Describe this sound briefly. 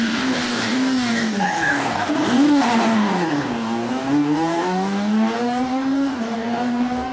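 Rally car engine running at high revs.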